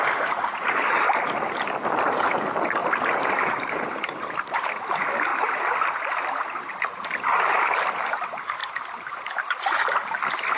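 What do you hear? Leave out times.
Water splashing and gurgling against a kayak in choppy, turbulent eddy water of a tidal river current.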